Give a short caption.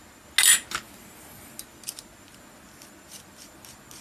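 Small metal parts of an Ambassadeur 2500C baitcasting reel clicking and clinking as the reel is handled, in irregular sharp clicks with a few louder clacks.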